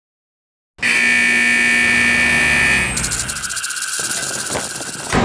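A loud, steady electric buzzing drone made of several held tones, starting about half a second in. A little after the middle it changes to a rapid, fine buzz. Near the end a loud burst of noise comes in.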